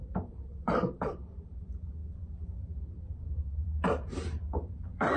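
A series of short coughs from people eating raw onion, set off by the onion's burn in the throat; the loudest cluster comes near the end.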